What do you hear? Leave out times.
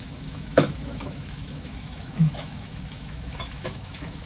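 Pork and beef sizzling on an electric tabletop teppanyaki grill plate, a steady frying hiss.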